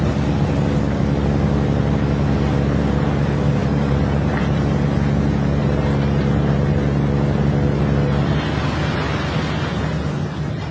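Engine running steadily with a constant drone. About eight and a half seconds in, the drone falls back under a rush of noise as loosened iron ore slides down the face of the pile.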